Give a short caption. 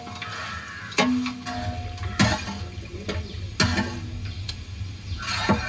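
A long-handled metal ladle stirring and scraping chicken frying in a large pot, with a steady sizzle underneath. Scrapes come at uneven intervals, and several leave a short ringing tone from the pot.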